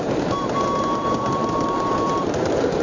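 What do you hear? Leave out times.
Ride-on miniature train running along its track, a steady loud rolling noise of wheels on rails.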